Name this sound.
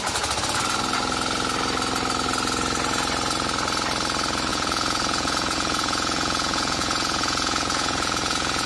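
diesel engine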